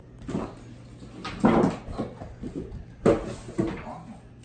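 Several hollow knocks and thumps on a wooden OSB subfloor as workers step and kneel on it, the two loudest about a second and a half apart near the middle.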